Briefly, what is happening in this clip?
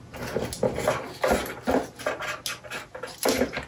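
Wooden model-kit parts being handled: an irregular run of light clicks and knocks as the pieces are turned and set down.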